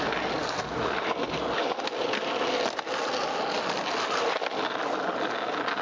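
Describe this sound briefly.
Skateboard wheels rolling on concrete pavement, with sharp clacks of the board hitting the ground at intervals as tricks are popped and landed.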